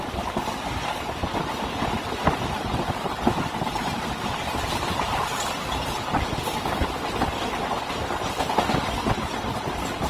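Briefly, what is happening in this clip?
Passenger train running at speed, heard from aboard: a steady rumble of wheels on the track with frequent clacks over rail joints.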